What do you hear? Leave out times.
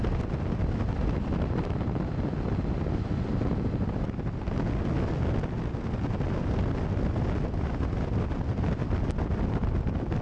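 Wind rushing over the microphone together with the steady drone of a BMW R1200GS boxer-twin motorcycle cruising at highway speed.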